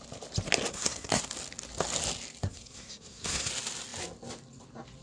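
Plastic shrink wrap being torn and crumpled by hand off a sealed trading-card box: irregular crinkling and crackling with a few sharp snaps, busiest in the middle.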